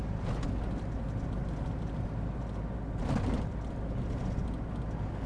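Toyota 3L four-cylinder diesel of a 1998 Toyoace 4x4 truck running as it drives along, heard from inside the cab as a steady low engine and road rumble. A brief louder bump comes a little past halfway.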